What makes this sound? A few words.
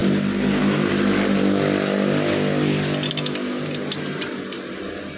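vehicle engine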